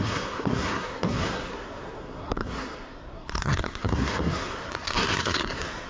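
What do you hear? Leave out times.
Texas Outlaw 'Mechanized' 25-shot 500-gram consumer fireworks cake firing in mixed-cadence volleys of mines and aerial shells. Sharp launch thumps and bangs come singly and in quick clusters, with noisy hissing, crackling stretches between them.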